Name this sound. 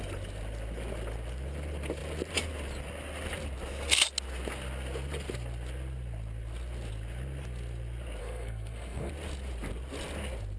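car engine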